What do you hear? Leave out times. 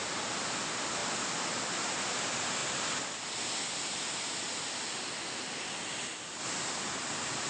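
Sutlej floodwater rushing through and below the gates of a river barrage (headworks), a loud, even roar of churning water from the river running high.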